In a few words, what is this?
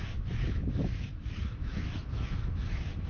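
mallet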